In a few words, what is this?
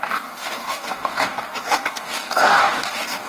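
dried moss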